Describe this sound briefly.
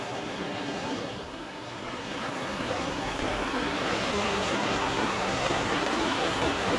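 Fast river rapids rushing over rocks: a steady wash of white water.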